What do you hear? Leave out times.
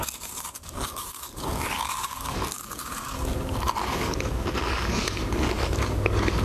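Harvest Snaps green pea snack crisps being bitten and chewed right at the microphone: dense, crackly crunching that goes on throughout.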